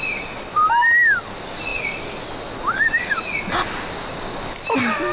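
Whistled bird calls made to call birds in: two loud arched whistles about two seconds apart, each rising then falling. Fainter short bird chirps sound higher up, and a lower falling call comes near the end.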